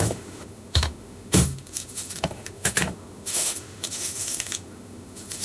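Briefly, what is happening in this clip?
Old kitchen knife pressed down through dishwasher tablets in their plastic wrappers: a string of sharp, irregular cracks and knocks as the blade breaks through the pressed tablets, with a stretch of plastic wrapper crinkling.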